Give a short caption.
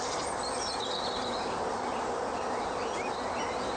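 Many honeybees buzzing as they work a flowering hedge, making a steady, even hum. Small birds chirp in the background throughout.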